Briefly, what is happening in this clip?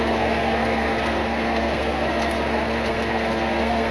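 Tow truck's engine and winch running steadily while winching a rolled pickup up an embankment: a continuous mechanical drone with several held tones.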